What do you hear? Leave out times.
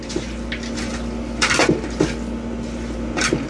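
Raw chicken pieces being mixed by hand in a metal pot: irregular clicks and knocks of the meat and fingers against the pot.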